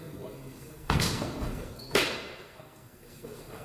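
Two sharp knocks about a second apart as two backsword fencers close and exchange, echoing in a large hall.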